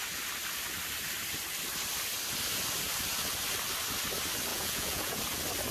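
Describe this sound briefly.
A car's tyres ploughing through floodwater on a street, a steady rushing splash of water thrown up along the side of the car.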